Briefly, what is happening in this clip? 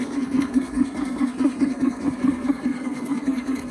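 Peter KL GN30-2A single-needle, three-thread carpet overlock sewing machine running steadily while it overseams a carpet edge. It makes a low hum that pulses rapidly and evenly with the stitching.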